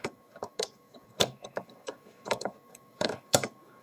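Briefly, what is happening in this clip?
Glide clamp of a Prince Neos 1000 racquet stringing machine being locked and pushed along its metal glide rail: irregular sharp clicks and knocks as it catches instead of sliding smoothly, a sign of the clamp binding on the rail.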